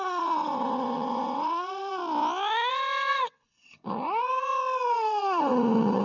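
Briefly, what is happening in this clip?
Cats yowling in a fight.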